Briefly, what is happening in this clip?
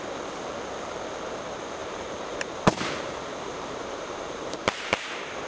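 Crazy Spades Roman candle firing.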